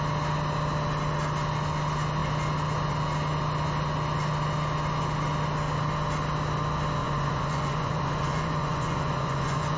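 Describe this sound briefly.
Loud, steady drone of ship's engine-room machinery running, with a strong low hum and a higher whine that never change.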